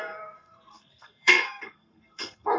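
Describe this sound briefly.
A steel bowl clinks against a stainless steel pan, ringing briefly.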